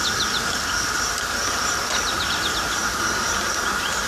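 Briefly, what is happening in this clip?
Steady insect chorus, cricket-like: a high, rapidly pulsing trill over a continuous lower buzz, with a few faint bird chirps and sharp ticks scattered through.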